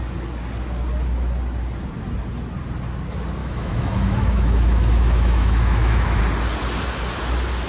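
Ferry boat's engine rumbling low and its propellers churning the water as it comes alongside the dock. The rumble swells about halfway through, and a rushing sound of water grows near the end.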